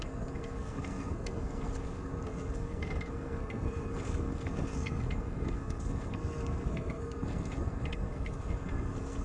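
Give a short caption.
Old 8 hp Yamaha two-stroke outboard motor running steadily at trolling speed, with a low, even drone, and wind buffeting the microphone.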